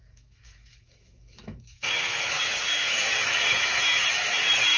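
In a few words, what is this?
hair dryer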